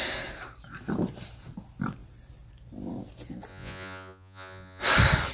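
French Bulldog puppy making a few short grunting, snorting sounds, the loudest about five seconds in.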